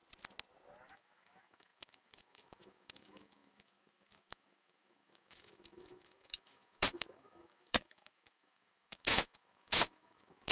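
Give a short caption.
Small clicks and taps of laptop parts being handled and fitted: ribbon-cable connectors pressed home and the battery seated in the chassis.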